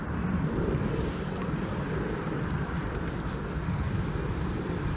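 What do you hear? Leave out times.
Steady low rumble of outdoor background noise.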